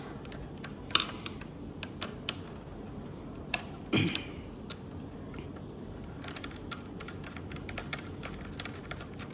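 Small metallic clicks and taps of a T-handle hex key working the bolt out of an e-bike's adjustable handlebar stem, scattered irregularly, with louder clicks about a second and about four seconds in.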